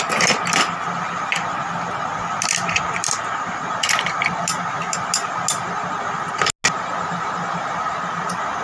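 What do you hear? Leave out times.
Fishing reels clattering and knocking together in a plastic tray as they are rummaged through and picked up.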